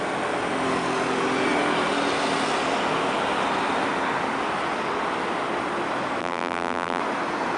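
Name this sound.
road traffic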